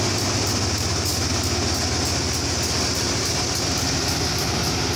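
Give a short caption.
Diesel-electric locomotive passing slowly at close range, its engine running with a steady low hum.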